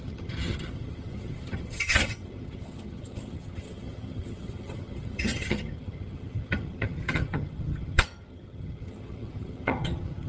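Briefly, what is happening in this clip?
Safety chains clinking and sharp metal knocks as a disc ripper is hitched to a pickup truck.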